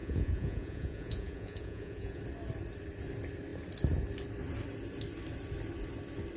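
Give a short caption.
Bathroom mixer tap running a thin stream of water into a ceramic basin: a steady trickle and splash with faint irregular ticks.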